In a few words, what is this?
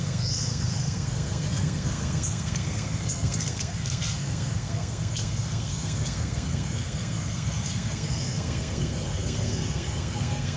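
animal chirps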